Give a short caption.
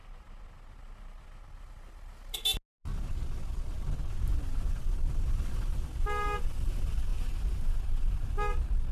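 Road traffic.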